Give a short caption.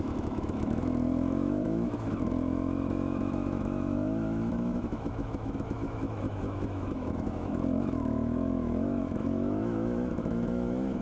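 Dirt bike engine running under load, its pitch rising and falling repeatedly as the throttle is opened and closed and gears change.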